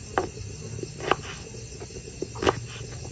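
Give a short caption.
Small kitchen knife cutting raw potatoes on a wooden chopping board.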